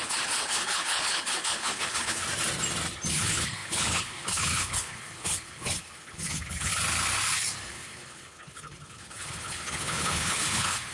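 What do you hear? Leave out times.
Cold start of a Fiat 480 tractor's three-cylinder 2.7-litre diesel at −7°C.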